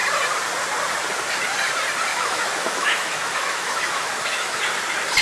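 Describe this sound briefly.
Busy exhibition-hall ambience.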